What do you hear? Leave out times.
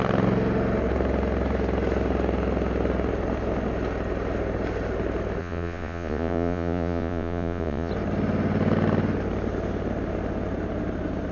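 Honda Africa Twin 1100 DCT's parallel-twin engine running with its stock exhaust while riding on the road, the engine note swelling louder several times.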